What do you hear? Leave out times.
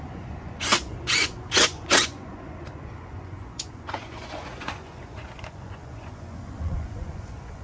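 Cordless drill driving screws into pallet wood, its motor running in spells that rise and fall. Between the spells come sharp, loud clacks in quick groups of three or four, which are the loudest sounds.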